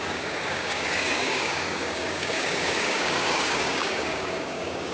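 Sea water washing against breakwater rocks, a steady rushing that swells and eases slowly, with a few faint ticks.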